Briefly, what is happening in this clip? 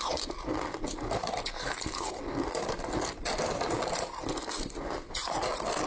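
Hard moulded ice discs cracking and crunching in a dense, unbroken run, with scraping as frozen stacks of discs are pried apart.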